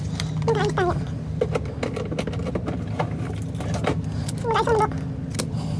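Small clicks and light clattering of objects being handled, with one sharper click about four seconds in, over a faint steady hum. Two brief faint pitched sounds come about a second in and again about five seconds in.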